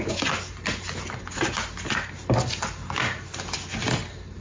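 Tarot cards being dealt by hand and laid down on a cloth-covered table: a string of soft, irregular taps and flicks.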